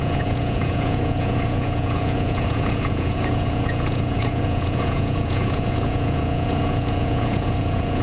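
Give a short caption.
Side-by-side UTV engine running at a steady speed, heard from inside the cab as it drives a rough dirt trail, with occasional rattles and knocks from the vehicle over the bumps.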